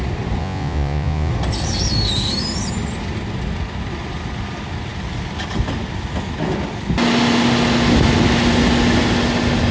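A JCB telescopic wheel loader's diesel engine running as it works, a steady rumble that jumps louder about halfway through. A steady whine follows for a couple of seconds, then clattering near the end.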